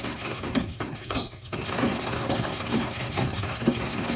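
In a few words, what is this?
sewing machine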